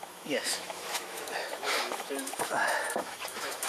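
Small clicks and scrapes of hand tools working among motorcycle wiring, with one sharp snap about three seconds in: side cutters snipping through a plastic cable tie.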